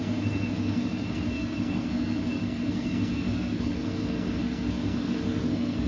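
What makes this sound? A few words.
machine hum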